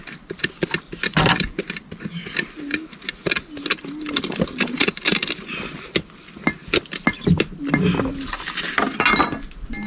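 A thin metal digging bar stabbed over and over into stony soil to loosen earth in a small hole. It makes irregular sharp knocks and scrapes as it strikes dirt and pebbles.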